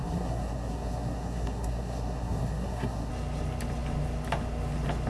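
A few faint clicks and light taps of a small Phillips screwdriver turning a small screw into a metal bracket, the sharpest about four and a half seconds in, over a steady low hum.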